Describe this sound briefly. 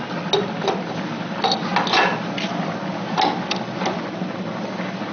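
Light metallic clinks and knocks as a mesh filter screen is pressed into a stainless-steel wet grinder's bowl by hand: about eight sharp clinks.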